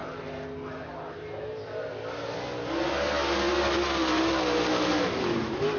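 Dirt late model race car's V8 engine running hard at speed, growing louder as the car passes close by about three seconds in, then falling in pitch and fading as it heads into the turn.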